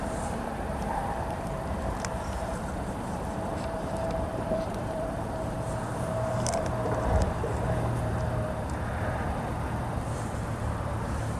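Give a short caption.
Steady road and engine noise of a car on the move.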